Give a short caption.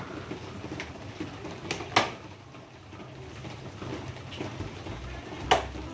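Plastic ride-on toy excavator's bucket arm clacking as it is worked by hand.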